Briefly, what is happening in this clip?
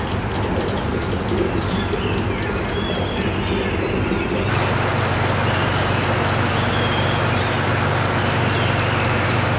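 Aquarium air pumps and filtration running with a steady hum and the hiss of bubbling water, with small birds chirping in the background.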